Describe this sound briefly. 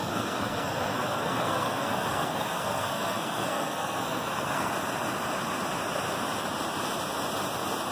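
Floodwater rushing through a swollen, muddy creek and churning over rocks: a steady noise of white water.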